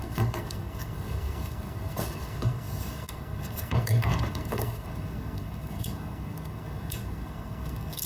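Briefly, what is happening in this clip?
Spring-loaded desoldering pump snapping as it sucks molten solder off the pins of a relay on a microwave oven's control board: about half a dozen sharp clicks spread out, with smaller ticks and taps of tools on the board and bench in between.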